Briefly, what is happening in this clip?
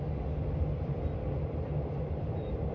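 Diesel-hauled passenger train running along the track, heard from an open window of one of its carriages: a steady rumble of wheels on rail.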